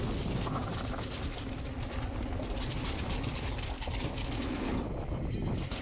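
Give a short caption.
Mountain bike descending a leaf-strewn dirt flow trail: steady wind rush over the microphone and rumble of the tyres on dirt, with frequent clicks and rattles from the bike over bumps.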